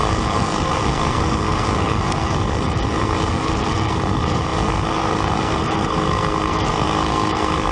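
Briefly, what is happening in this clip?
Winged champ kart engine running hard and steady, heard onboard at close range, its note holding a nearly constant pitch through the run.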